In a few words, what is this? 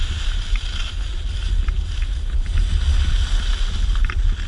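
skis on snow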